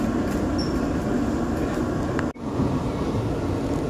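Steady low rumble of a Viking Line cruise ferry under way, heard on board. It cuts out for an instant about halfway through, then carries on unchanged.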